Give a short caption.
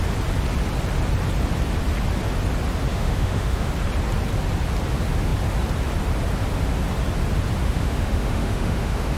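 Steady, dense rain.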